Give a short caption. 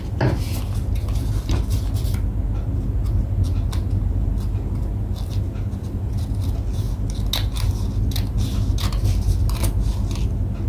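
Sheet of origami paper rustling and crinkling as it is folded and creased by hand, with scissors snipping into the paper. Scattered short crackles and snips.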